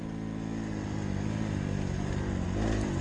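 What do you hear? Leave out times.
2015 Kawasaki KX250F motocross bike's four-stroke single-cylinder engine revving hard and backing off again and again as it is ridden round a dirt track, its pitch rising and falling with the throttle and gear changes. Several sudden drops where the throttle is closed.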